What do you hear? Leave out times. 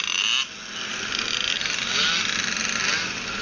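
Several small moped engines running and revving together, a dense buzz whose pitch rises and falls as throttles are worked.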